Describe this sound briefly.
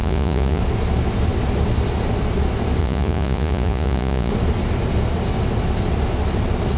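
Caterpillar C13 ACERT inline-six diesel engine and ZF Ecomat transmission of a NABI 40-SFW transit bus running with a steady, loud low rumble, heard from the rear seats inside the bus.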